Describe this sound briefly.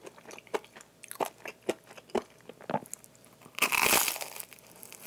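Close-up biting and chewing of a waffle crusted with coarse zarame sugar.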